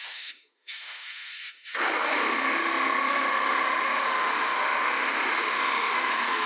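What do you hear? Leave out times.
Paint spray gun hissing in several short bursts.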